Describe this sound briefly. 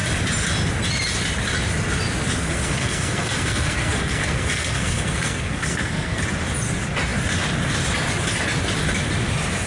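Freight train's cars rolling past at steady speed: covered hoppers, a tank car and centerbeam flatcars, giving a continuous low rumble with faint wheel clicking.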